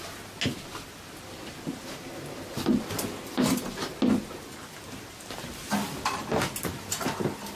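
Handling noises around a bed: a few sudden knocks and thumps, loudest about two and a half to four seconds in, then quieter rustling and light knocks as a person reaches onto the bed and moves the blanket.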